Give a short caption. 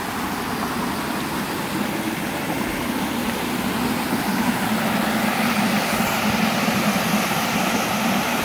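Rushing water of a spring-fed creek's small waterfalls, growing steadily louder.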